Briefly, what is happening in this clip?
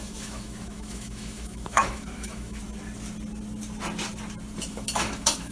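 Kitchen utensils at work: scraping and clinking against dishes.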